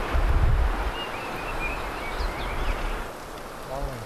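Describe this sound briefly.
Wind buffeting the microphone outdoors.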